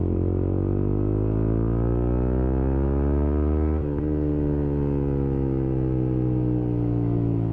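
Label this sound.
motorcycle exhaust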